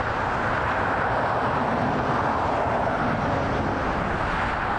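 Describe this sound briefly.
Qantas Airbus A380's four Rolls-Royce Trent 900 turbofans on final approach.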